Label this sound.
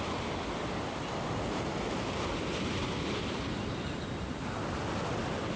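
ocean surf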